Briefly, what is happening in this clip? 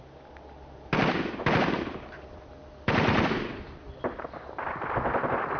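Several bursts of rapid automatic gunfire from rifles, each starting sharply and fading out.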